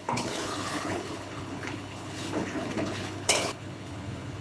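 Water poured from the rinsed spice bowl into a hot kadai of frying masala hits the oil with a sudden sizzle just after the start. A spatula stirs and scrapes in the pan, and a sharp metal clank of utensil on pan comes about three and a half seconds in.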